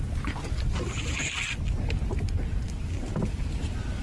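Small handling sounds in a wooden boat over a low rumble: a short rustle about a second in, a few light clicks, and a single hollow knock a little over three seconds in.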